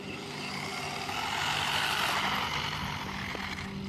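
DeeRC 300E electric RC car passing at speed on asphalt: a rushing whir of motor and tyres that swells to its loudest about two seconds in, then fades as the car speeds away.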